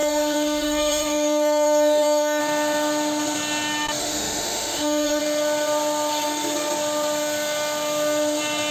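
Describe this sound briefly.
CNC router spindle running with a steady whine as its bit carves curved grooves into a wooden door panel.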